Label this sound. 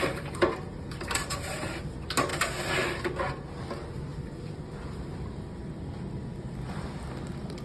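cooking utensils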